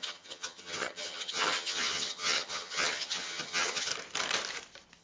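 Paper bag crinkling and rustling in irregular bursts as hands handle it and cut it open with scissors, dying down near the end.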